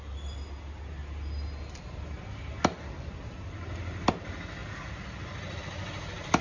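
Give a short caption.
Heavy broad-bladed fish knife chopping through a tuna head on a wooden stump block.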